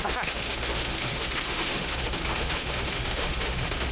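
Hail drumming on a truck: a dense, continuous patter of small hits, with a low steady engine hum underneath.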